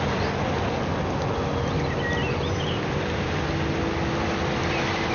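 Distant construction-site machinery running as a low, steady rumble under a wind-like hiss, with a steadier engine hum joining about three and a half seconds in. A few faint bird chirps.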